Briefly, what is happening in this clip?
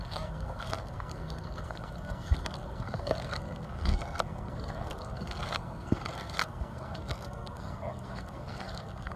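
A Weimaraner–Labrador mix chewing a whole raw mackerel, with scattered wet crunches and clicks of teeth on fish and bone. Under it runs a steady low machine drone from work on a nearby telephone pole.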